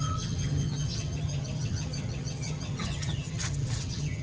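A small bird singing a quick run of repeated high chirps, about five a second, over a low steady rumble.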